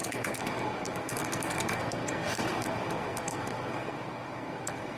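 Computer keyboard typing: quiet, irregular runs of key clicks with pauses between them, and one sharper click near the end.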